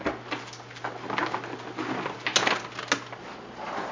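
Objects being handled on a kitchen counter: a string of light, irregular knocks and clicks, with two sharper clacks about two and a half and three seconds in.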